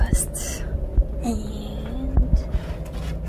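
A woman's voice, murmuring and whispering softly, with a short hum about one and a half seconds in. A few soft thumps are heard through it.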